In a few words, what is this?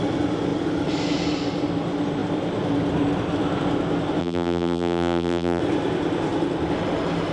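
rumble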